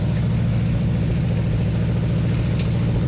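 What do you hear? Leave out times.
1985 Ford Bronco's engine pulling slowly at low, steady throttle through mud, heard from inside the cab as a steady low hum.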